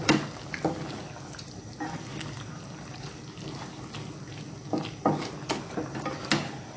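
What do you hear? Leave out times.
Wooden spatula stirring a simmering curry in a nonstick wok, giving scattered knocks and scrapes against the pan over a steady bubbling.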